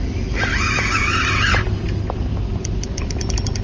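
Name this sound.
fishing reel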